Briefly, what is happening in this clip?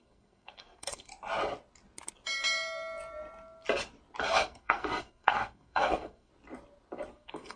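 Metal spoon and fork scraping and tapping across a wooden plate, gathering up the last scraps of food in a string of short scrapes.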